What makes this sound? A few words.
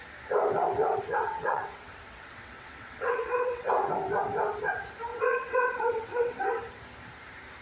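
dog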